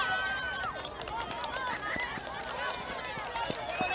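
Children's high voices shouting and calling over one another, with quick footsteps of running on grass.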